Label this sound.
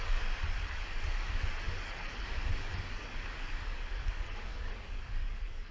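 sea water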